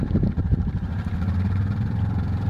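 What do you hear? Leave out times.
Yamaha Grizzly ATV's single-cylinder engine running at a low steady speed.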